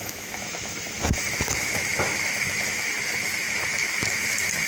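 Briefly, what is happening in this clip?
Flour-coated chicken drumsticks deep-frying in hot oil in a kadhai.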